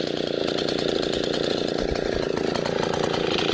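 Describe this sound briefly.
Old Solo 642 two-stroke chainsaw catching on the starter-cord pull and running steadily, straight off with fresh fuel.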